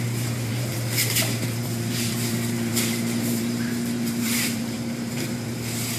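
A steady low hum, with a few short, soft swishes and taps from two aikido practitioners moving and throwing on the mats: uniform fabric brushing and bare feet on the mat.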